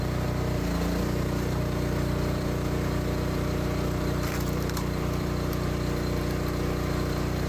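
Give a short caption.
Small gas engine of a Wolfe Ridge 28-ton high-output log splitter running steadily.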